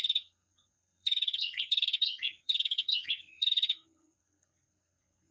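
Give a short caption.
Female prenjak (prinia) giving its buzzy 'tir' trill call over and over, in quick runs of short bursts with brief pauses.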